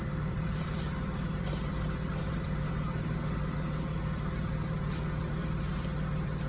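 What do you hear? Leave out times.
Truck engine idling steadily.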